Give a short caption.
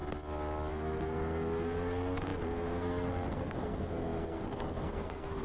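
Ducati Streetfighter V4 motorcycle's V4 engine pulling at highway speed, with constant wind rush on the helmet-side microphone.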